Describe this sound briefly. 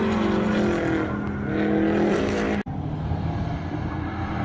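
Drift cars' engines revving hard, the pitch climbing and dropping again and again as the throttle is worked through the slides, with tyres squealing.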